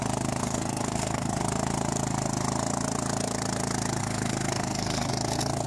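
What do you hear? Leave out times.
ATV engine running at a steady speed while the four-wheeler drives through snow on homemade over-the-tire half-tracks, with a continuous hiss of tracks and snow over it.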